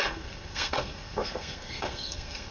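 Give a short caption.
Metal knocks and clinks as the seized end bell of a vintage Crompton Parkinson repulsion-start induction motor is worked loose.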